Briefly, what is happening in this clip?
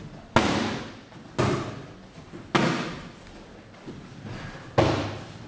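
Boxing gloves punching leather focus mitts.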